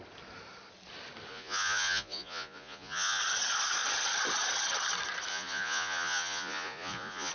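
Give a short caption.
Spinning fishing reel whirring and ratcheting as it is cranked against a hooked fish on a bent rod.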